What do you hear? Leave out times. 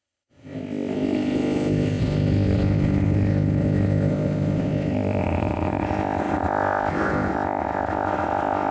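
Yamaha XV950 Bolt V-twin with a Miller aftermarket exhaust fitted with its dB killer, revving hard as it passes, its pitch dipping and rising and breaking at a gear change.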